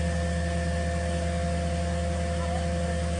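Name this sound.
fire truck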